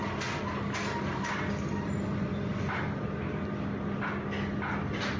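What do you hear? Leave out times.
Industrial Brother sewing machines in a workroom: a steady motor hum under short runs of stitching, with many clicks and knocks of the machines and the fabric being handled.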